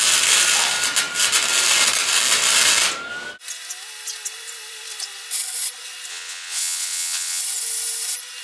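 Lincoln Electric wire-feed welder's arc crackling and hissing as a weld bead is run, in two stretches split by an edit about three and a half seconds in.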